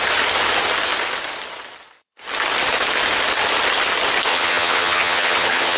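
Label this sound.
rain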